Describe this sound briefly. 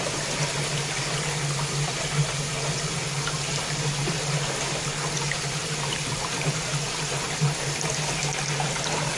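Water running steadily in a fish-holding water tank, a continuous trickling flow with a steady low hum beneath it.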